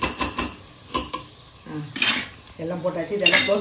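Steel spoon clinking and scraping against a black pressure-cooker pan while stirring sautéed vegetables. There is a quick run of clinks at the start, more strikes about a second in, and a louder scrape-and-clink around two seconds in and again near the end.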